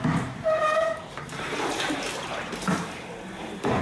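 Liquid sloshing and splashing in a large aluminium pot as it is scooped with a plastic bowl, with a few sharp knocks of bowl against pot, the loudest near the end.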